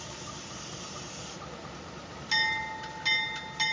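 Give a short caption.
Bell of a CC 201 diesel-electric locomotive ringing.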